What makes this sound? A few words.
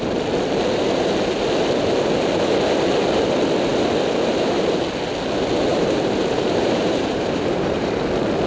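wind noise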